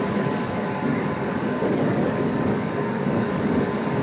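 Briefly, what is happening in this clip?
A JR 115 series electric train running along the line, heard from inside the passenger car.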